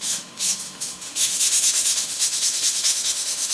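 Nail buffer block rubbing back and forth over an acrylic nail, smoothing out the marks left by the file. The strokes come about three a second at first, then faster and denser from about a second in.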